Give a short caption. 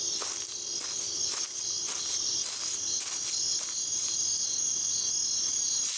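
Crickets chirping steadily as a night ambience, with scattered sharp clicks.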